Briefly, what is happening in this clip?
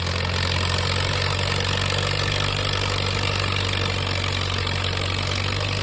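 1936 Allis-Chalmers tractor's four-cylinder engine running at a steady speed under load while it pulls a weight-transfer sled.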